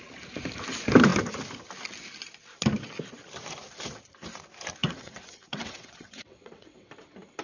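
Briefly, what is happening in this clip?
Irregular knocking, scraping and rustling from hands working with material.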